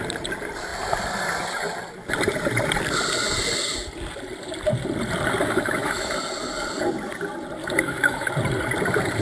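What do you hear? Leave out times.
Scuba diver breathing through a regulator underwater.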